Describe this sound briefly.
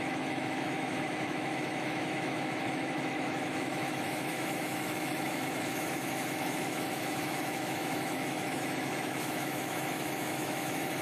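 Pressure washer running steadily: a constant motor-and-pump drone with a few steady tones, over the hiss of the water jet spraying onto a soaked carpet.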